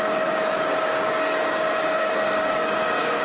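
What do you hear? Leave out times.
Engine lathe running under power feed during a single-point threading pass, the carriage driven along by the lead screw as the tool cuts a 13-threads-per-inch thread on a half-inch steel shaft. A steady whine over an even mechanical running noise, unchanging throughout.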